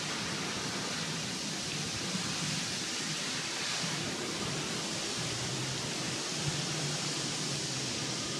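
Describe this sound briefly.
Steady outdoor background hiss with a faint low hum underneath and no distinct events.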